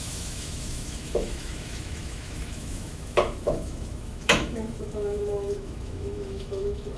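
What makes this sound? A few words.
frying butter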